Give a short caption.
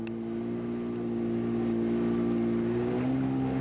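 Yamaha jet ski engine running under way.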